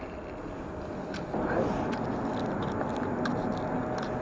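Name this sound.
road traffic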